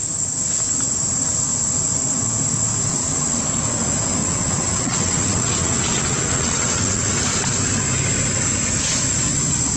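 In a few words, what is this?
insects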